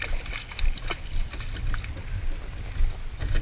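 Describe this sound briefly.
Wind rumbling and buffeting on the microphone over water lapping and light splashing around a small boat, with scattered small clicks and ticks.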